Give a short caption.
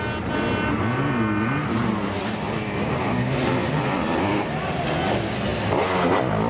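Motocross sidecar outfits' engines racing hard, the note climbing and dropping again and again with the throttle as they take the hill.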